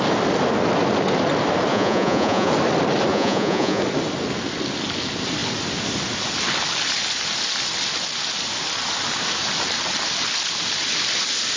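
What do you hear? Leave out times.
Heavy thunderstorm downpour, a loud steady hiss of rain.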